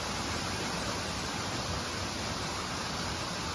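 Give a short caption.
Mountain creek rushing over granite rocks in small cascades, a steady rush of water.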